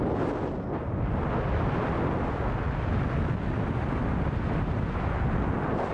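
Wind rushing and buffeting over the microphone in flight under a paraglider, a dense steady rush that drops off briefly near the end.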